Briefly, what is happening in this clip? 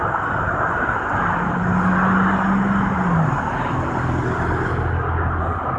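Steady freeway traffic: many cars passing below, their tyres and engines blending into a dense, even rush.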